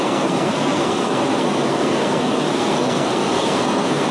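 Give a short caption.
Water rushing steadily below a dam.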